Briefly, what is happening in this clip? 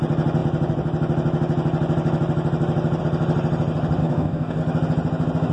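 Cummins inline-six turbo diesel running steadily in a pickup.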